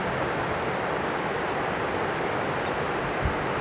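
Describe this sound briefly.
A mountain river rushing steadily: an even wash of water noise that holds the same level throughout.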